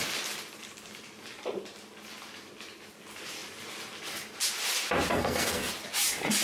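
Kitchen wall-cupboard door being opened and then shut about four and a half seconds in, with a couple of sharp knocks and a short rumble of handling right after.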